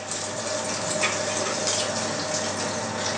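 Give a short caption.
Electric meat grinder running steadily, its motor humming and whining as it grinds lean beef and pork through a fine 2 mm plate.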